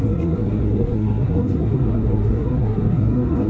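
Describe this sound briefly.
Jet airliner cabin noise at cruise altitude: the steady drone of the turbofan engines and airflow, with a constant mid-pitched hum running through it.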